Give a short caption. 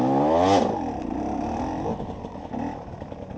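Enduro dirt bike engine revving up and down as the rider works the throttle over rough ground.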